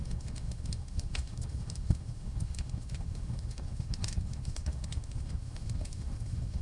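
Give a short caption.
Wood logs burning in a fireplace.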